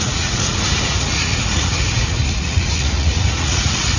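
Garden hose spray watering a raised vegetable bed: a steady hiss of fine water falling on soil and leaves, with wind rumbling on the microphone.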